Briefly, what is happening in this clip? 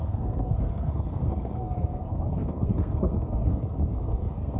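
Yamaha R15 V3's single-cylinder engine running at low revs in fourth gear as the bike slows on a dirt track, with wind buffeting the microphone.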